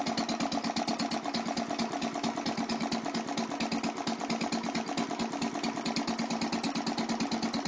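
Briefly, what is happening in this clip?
Scale-model Centaur horizontal stationary engine with spark ignition, running steadily: an even, fast beat of sharp firing and valve clicks.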